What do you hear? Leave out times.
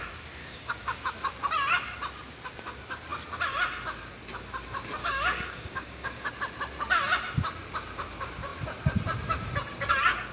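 A small flock of chickens clucking.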